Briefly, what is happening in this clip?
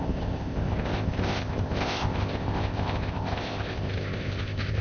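Heavy wind buffeting the microphone on a moving scooter, over the rumble of road traffic.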